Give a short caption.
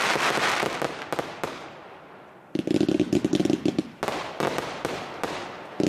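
Fireworks display.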